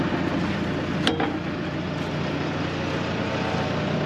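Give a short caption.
Vehicle engine running steadily, with a few sharp clicks and knocks over it.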